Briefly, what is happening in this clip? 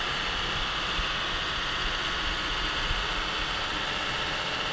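Cummins 5.9-litre inline six-cylinder diesel idling steadily, heard close to the engine bay.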